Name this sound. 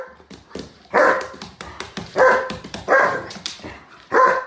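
dog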